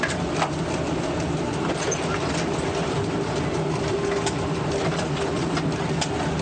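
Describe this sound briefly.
Train running over jointed track and points, heard from the front cab: a steady rumble and wheel-on-rail noise with faint rail-joint clicks.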